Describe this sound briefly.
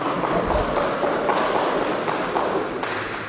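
Scattered thuds and knocks of hex dumbbells being handled and lifted in a large, bare gym room, with voices.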